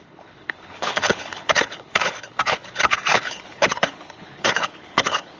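A metal digging blade chopping repeatedly into dry, crumbly soil and roots, roughly two strikes a second, while digging out a June beetle's burrow.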